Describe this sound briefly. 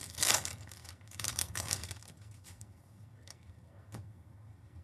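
Trading-card pack packaging being torn and crinkled by hand.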